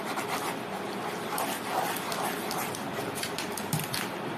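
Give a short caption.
Steady scratchy rubbing on paper, with scattered small clicks and ticks.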